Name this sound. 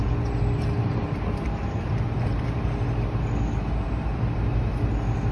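vehicle engine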